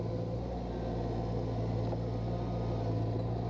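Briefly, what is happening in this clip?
Diesel engine of a small crawler dozer running steadily, heard from the operator's seat.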